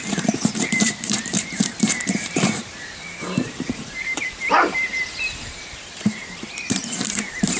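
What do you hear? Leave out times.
A puppy's claws scratching and tapping on a flat board as it paws and noses at it, in quick clusters of clicks and scrapes.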